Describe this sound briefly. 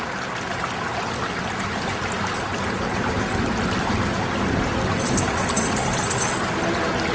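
Steady rush of flowing water from a shallow stream in a concrete-lined channel.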